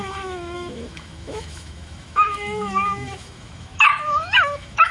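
Young German Shepherd puppy howling: two drawn-out wailing calls, the first falling in pitch, then a few short, louder yips near the end.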